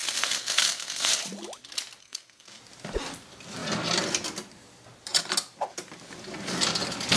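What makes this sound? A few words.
plastic wrapper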